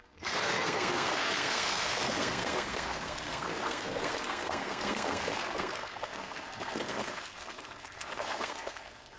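Swimming-pool water splashing and sloshing as people swim through it, a steady wash of water noise that starts a moment in.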